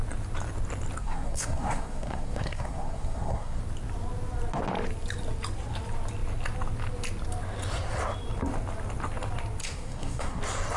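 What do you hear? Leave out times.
Close-miked chewing and mouth sounds of a person eating chicken curry and rice by hand.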